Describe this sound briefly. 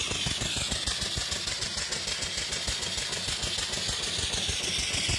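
Vertical single-cylinder live steam engine running steadily on steam from a boiler: a continuous loud hiss of exhaust steam over a fast, even beat from the engine's strokes.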